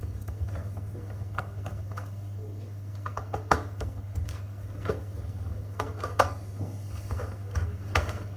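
Irregular small clicks and taps of a screwdriver working the screws of a laptop's plastic hard drive cover, the tip and hands knocking on the plastic base panel, over a steady low hum.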